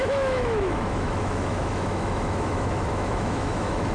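Single-engine light propeller plane's engine and propeller running steadily, heard from inside the cockpit as the plane rolls across a grass airfield. A short falling tone sounds just after the start.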